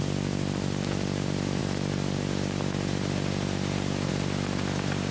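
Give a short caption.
Steady hiss and electrical hum from a worn old film soundtrack, with a few faint clicks.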